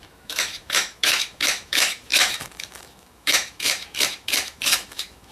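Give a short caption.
Chef's knife chopping celery on marble.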